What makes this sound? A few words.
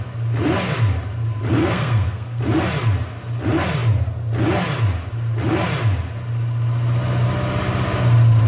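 motorcycle engine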